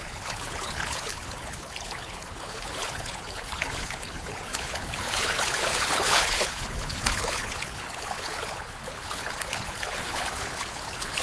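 Sea water sloshing and lapping around a wooden outrigger boat, a steady watery rush with small splashes and crackles, swelling louder for a couple of seconds about halfway through.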